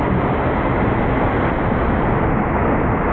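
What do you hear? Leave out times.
Waterfall pouring onto rocks: a steady, full rush of falling and splashing water.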